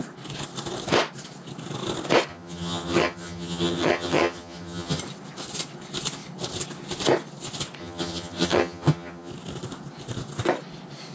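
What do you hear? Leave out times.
Knife slicing the rind off a whole pineapple in downward strokes.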